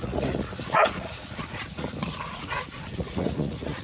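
Dogs playing rough, with one short, sharp bark about a second in.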